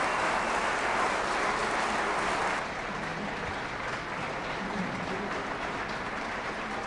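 Audience applauding; the clapping eases off about two and a half seconds in and carries on more softly.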